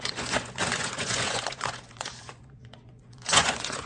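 A plastic chip bag of spicy Funyuns crinkling as it is handled and pulled open. It crackles for a couple of seconds, goes quieter, then gives a short, louder crackle about three and a half seconds in.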